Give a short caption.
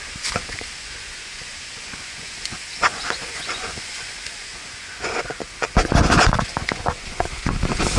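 Footsteps scuffing on a concrete path scattered with dry leaves.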